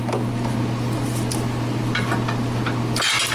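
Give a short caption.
Metal clicks, knocks and scrapes as a suspension bolt is worked by hand into the rear upper control arm bushing and knuckle of a 2016-2021 Honda Civic.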